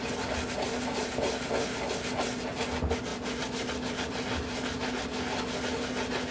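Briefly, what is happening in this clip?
Small round shoe brush scrubbing the wet, soapy leather upper of a loafer in fast back-and-forth strokes, the bristles rasping on the leather.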